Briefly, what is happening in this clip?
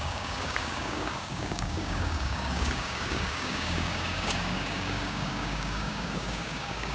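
Road traffic passing on the street beside the pavement.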